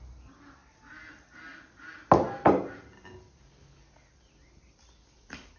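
Dough being kneaded by hand in a glass bowl, with two loud sharp knocks in quick succession a little over two seconds in and a softer knock near the end.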